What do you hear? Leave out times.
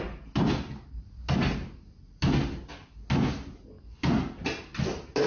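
A run of short, sharp knocks and clatters at uneven intervals.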